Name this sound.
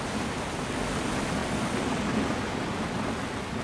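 water gushing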